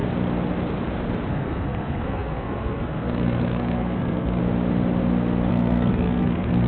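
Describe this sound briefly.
Steady static hiss from an analog FPV video receiver's audio channel.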